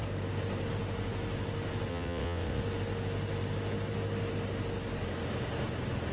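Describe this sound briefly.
Cessna 150's four-cylinder Continental O-200 engine and propeller heard inside the cockpit during the landing, a steady drone.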